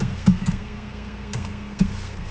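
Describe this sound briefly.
Typing on a computer keyboard.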